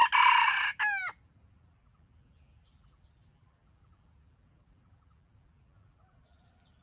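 Red junglefowl rooster crowing once: a short, clipped crow of about a second and a half that ends in a few quick falling notes.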